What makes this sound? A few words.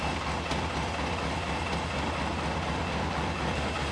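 boat engine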